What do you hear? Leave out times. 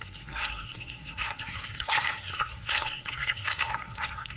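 Water splashing and sloshing in a metal basin as hands rub and rinse bok choy, with many small irregular splashes and drips.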